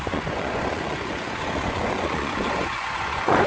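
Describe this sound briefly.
Fire pumper's diesel engine idling steadily.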